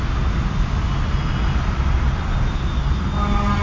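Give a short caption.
Busy city street traffic: a steady rumble of engines from motorbikes, cars and auto-rickshaws.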